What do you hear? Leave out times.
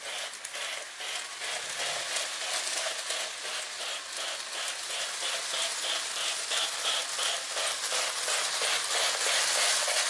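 Lionel O-gauge Chicago & Alton Hudson locomotive and six passenger cars running on FasTrack track, a steady mechanical running noise with rapid clicking and rattling of wheels over the track.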